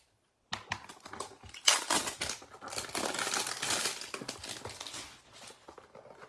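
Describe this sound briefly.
Plastic wrapping crinkling and tearing as a sealed stack of Topps baseball cards is pulled from its cardboard hanger box and unwrapped.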